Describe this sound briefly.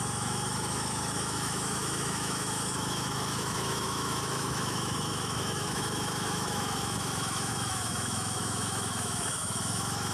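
Motor scooter's small engine running steadily while under way.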